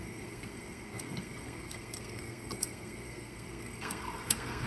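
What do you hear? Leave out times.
A few faint, irregular metallic clicks as the valve keepers are picked out by hand from a compressed valve spring on an LS cylinder head.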